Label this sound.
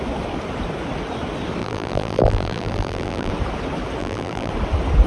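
outdoor ambience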